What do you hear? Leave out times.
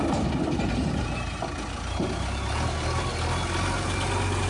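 JCB 3DX backhoe loader's diesel engine running while it digs and loads, its engine note shifting up and down several times, with a steady high whine over it and a few brief clatters.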